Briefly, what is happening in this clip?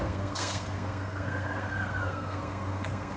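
E235 series train's sliding doors closing at a station stop: door-closing warning beeps.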